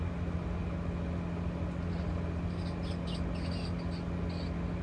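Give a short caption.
A steady low mechanical hum that does not change.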